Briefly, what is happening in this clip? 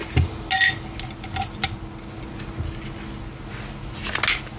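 Light metal clinks and taps as tools work at the bearing seats of a stripped-down router's metal housing, one of them ringing briefly.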